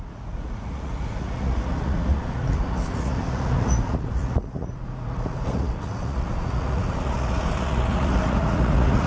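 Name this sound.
vehicle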